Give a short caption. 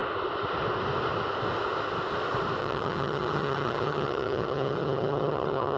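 Rough sea surf breaking continuously on a sandy beach: a steady, loud rush of waves.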